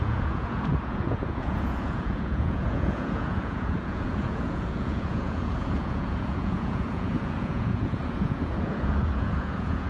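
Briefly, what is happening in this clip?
Steady low rumble of heavy truck diesel engines running, mixed with road traffic noise.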